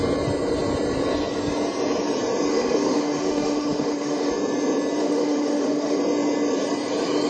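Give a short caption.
Hydraulic pump of a model RC excavator running steadily with a constant low hum while the boom and bucket dig into sand.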